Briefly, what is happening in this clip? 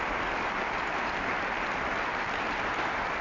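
Concert-hall audience applauding steadily.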